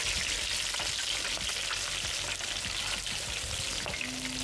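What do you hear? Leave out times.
Hot oil sizzling and crackling around a whole masala-coated red pomfret shallow-frying in a wide flat pan, with oil ladled over the fish.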